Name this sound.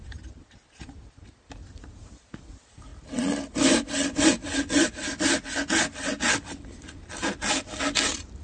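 hand saw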